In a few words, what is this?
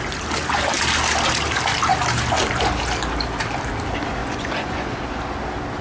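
water splashing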